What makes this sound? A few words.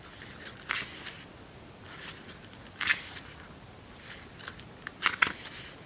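book pages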